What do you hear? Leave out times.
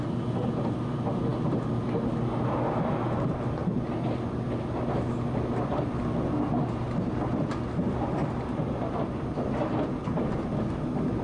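Inside the cabin of a Sonic limited express tilting electric train running fast: a loud, steady rumble of wheels on the rails with a low hum under it.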